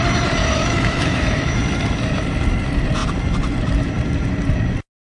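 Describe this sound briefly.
Electric motor and gearbox whine of a 1/14 Tamiya Grand Hauler RC semi truck driving past.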